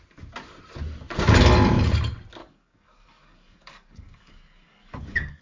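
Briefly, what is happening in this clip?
Two-stroke engine of a Bolat Atak 570 brushcutter being started: a couple of brief bursts.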